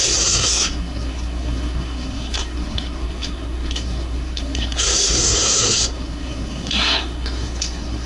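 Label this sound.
noodle slurping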